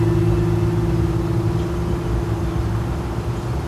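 Dramatic background score: a low, steady drone under a single held, ringing gong-like note that slowly fades and dies away near the end.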